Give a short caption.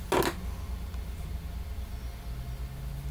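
Workbench handling noises over a steady low hum.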